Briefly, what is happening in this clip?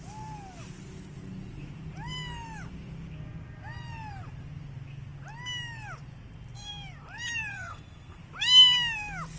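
Young kittens meowing over and over.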